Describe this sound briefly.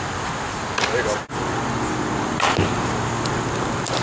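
About eight sharp knocks or cracks, irregularly spaced, over a steady background with a low hum.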